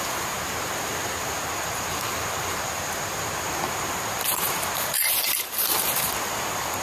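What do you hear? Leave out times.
Footsteps and rustling in dry leaf litter.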